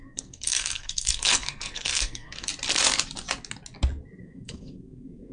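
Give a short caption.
A trading-card pack wrapper being torn open and crinkled.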